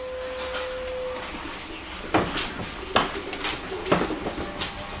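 Inside a 719 series electric train: a steady tone fades out about one and a half seconds in, then irregular knocks and clatter set in, several a second.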